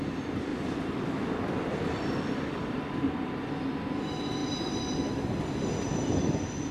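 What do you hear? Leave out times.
Swiss Federal Railways (SBB) electric passenger train rolling over curved track and points with a steady rumble.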